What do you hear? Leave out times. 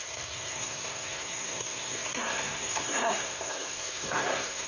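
Food sizzling in a granite-coated nonstick frying pan while a plastic slotted spatula stirs and tosses it, with irregular scrapes and taps of the spatula against the pan over the steady sizzle.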